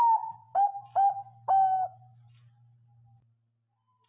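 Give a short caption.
Zebra dove of the Bangkok perkutut line cooing loudly in two phrases.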